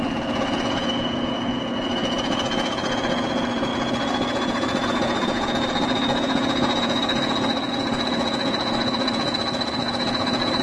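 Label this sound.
diesel locomotive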